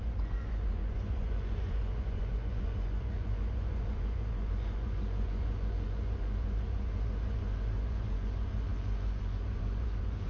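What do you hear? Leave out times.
South Shore Freight diesel locomotives running as they pull a freight train slowly past, a loud, steady, deep rumble.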